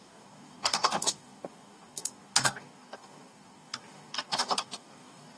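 Computer keyboard typing: a few short, quiet bursts of key clicks separated by pauses.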